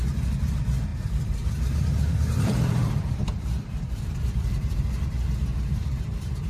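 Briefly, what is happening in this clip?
Classic car's engine running, heard from inside the cabin as the car is driven off a trailer.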